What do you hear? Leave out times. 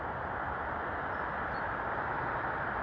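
Jet airliner flying past on its landing approach.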